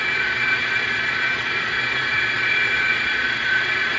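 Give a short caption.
Diesel engine sound played by the ESU sound decoders in N scale Atlas GP39-2 and Intermountain SD40-2 model locomotives: a steady, high-pitched engine drone that grows louder as the locomotives come closer.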